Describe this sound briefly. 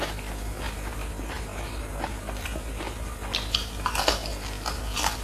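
Close-miked chewing of deep-fried lentil fritters (vade).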